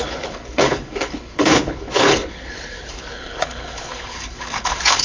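Plastic drill-bit case being handled and opened: a few sharp clicks and clacks, the loudest about a half, one and a half and two seconds in, with smaller clicks near the end.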